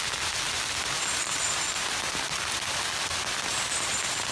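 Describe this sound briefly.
Steady rain falling on forest foliage, with scattered louder drips landing close by. Faint, short high chirps come through now and then.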